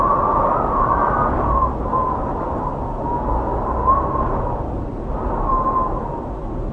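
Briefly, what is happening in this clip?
Wind blowing in a steady low rush, with a whistle that wavers up and down in pitch.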